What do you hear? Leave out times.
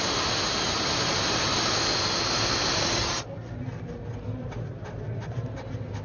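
DeWalt cordless drill running steadily as it drills a small screw hole.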